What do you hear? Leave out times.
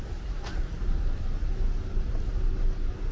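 Street traffic: the steady low rumble and hum of car engines running nearby.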